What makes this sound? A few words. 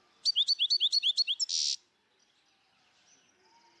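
bird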